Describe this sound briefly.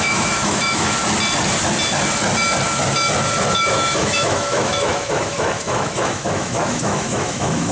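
Reading T-1 4-8-4 steam locomotive No. 2102 running past at speed, its exhaust and running gear hissing.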